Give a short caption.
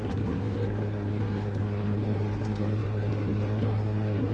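An engine running steadily at a constant speed, a continuous drone with no change in pitch.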